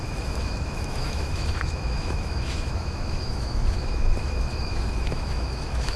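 Crickets chirping in a steady, high, unbroken trill, over a low rumble, with a few faint ticks.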